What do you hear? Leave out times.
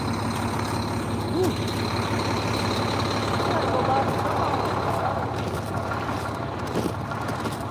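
Heavy diesel truck engine idling steadily.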